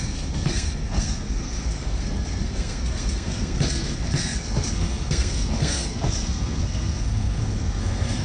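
Engineering train's open box wagons rolling past close by: a steady low rumble with repeated clacks of the wheels over the track.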